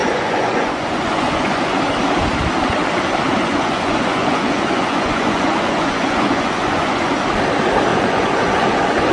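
Shallow stream running over rocks: a steady rushing of water.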